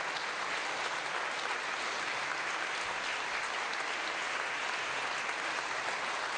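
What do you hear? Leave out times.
Audience applauding.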